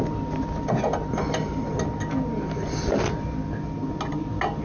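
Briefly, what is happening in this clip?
Scattered light clicks and knocks of fingers working wire spade connectors on the metal chassis of an opened microwave.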